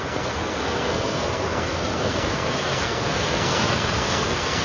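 Steady rush of wind and surf, with wind buffeting the microphone.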